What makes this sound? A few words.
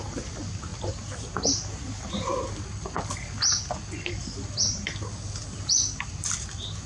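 bird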